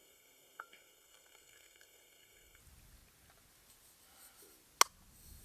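Coffee quietly poured from a steel thermos flask into its cup, with a small click about a second in and one sharp click about five seconds in.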